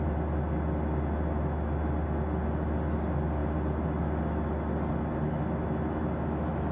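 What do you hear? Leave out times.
Steady cabin drone of a Boeing 737-800 airliner, its engines and airflow giving a low hum with several steady tones.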